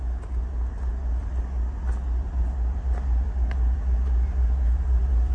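Diesel-electric locomotive idling, a steady low rumble with faint crunches on the track ballast.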